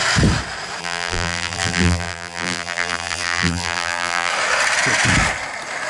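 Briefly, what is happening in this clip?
3D-printed walking robot's electric motor and printed plastic gears running under load on a 12-volt battery: a steady grinding whir with irregular low knocks as the legs move. The motor is straining a little.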